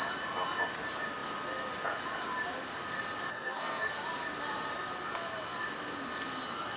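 Steady high-pitched whistling tone with fainter steady tones beneath it: audio feedback between the iPod touch playing the GoPro's live-preview sound and the microphones.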